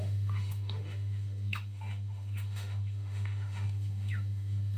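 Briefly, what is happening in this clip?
Close-up chewing and eating by hand: many short, irregular crunches and mouth clicks as fried food and rice are chewed, over a steady low hum.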